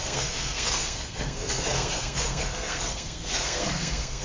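Thin plastic bag rustling and crinkling as it is handled and pulled off a computer monitor, along with polystyrene foam packing being lifted away. There are a few louder swishes near the end.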